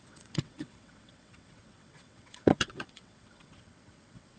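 A few light clicks and taps of a screwdriver blade prying at the edge of a circuit board held to an LCD panel's metal back by sticky pads: two small clicks about half a second in, and a sharper cluster of clicks about halfway through.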